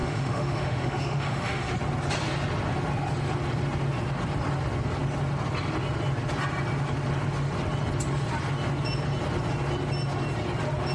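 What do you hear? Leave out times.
Factory machinery sound: a steady low mechanical hum with a few short, sharper noises on top now and then.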